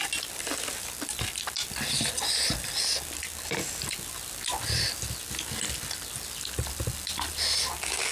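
Close-up eating sounds: chewing and crisp bites of crunchy fried gol finger tube snacks, a string of scattered crunches and clicks that bunch together near the end.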